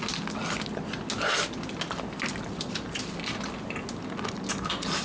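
Biting and chewing chocolate-coated ice cream bars (Snickers and Mars), with scattered small crunches and wet mouth clicks; the loudest comes about a second in.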